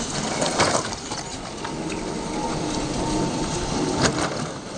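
Homemade RC truck with a 500-watt electric drive motor running off across concrete, its drivetrain rattling and clicking, with two sharp knocks about half a second in and again a little past halfway.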